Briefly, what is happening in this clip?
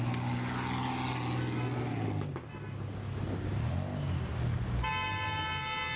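Cars driving past in slow, dense traffic with engines running and horns tooting.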